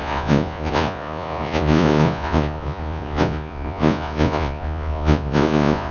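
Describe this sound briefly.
Fireworks display: aerial shells bursting in quick succession, many sharp bangs following one another.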